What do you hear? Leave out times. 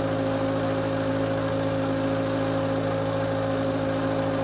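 Case 580C backhoe engine idling steadily, a constant low drone heard from inside the cab.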